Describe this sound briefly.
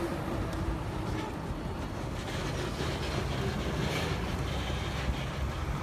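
Diesel tractor-trailer loaded with stacked crates of live chickens driving slowly past close by: steady engine and tyre noise.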